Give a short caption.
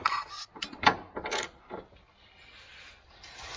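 Socket wrench ratcheting on a rear subframe (cradle) bolt being tightened.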